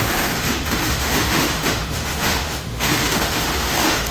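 Plastic packaging crinkling and rustling as a plastic-wrapped motorcycle cover is handled and pulled from its plastic courier bag, a little louder in the last couple of seconds.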